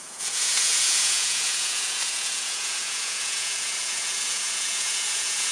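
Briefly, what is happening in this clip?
Comet Small Pagoda ground fountain firework: a faint fizz of small sparks.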